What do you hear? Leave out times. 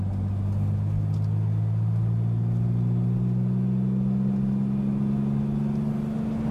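Ford Capri's engine heard from inside the cabin, running steadily.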